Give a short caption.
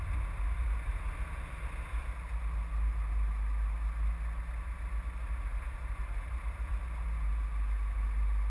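Steady low rumble of a moving car, picked up by a camera mounted outside on the bonnet, with wind buffeting the microphone.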